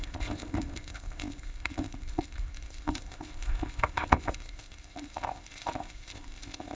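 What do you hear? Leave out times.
Underwater.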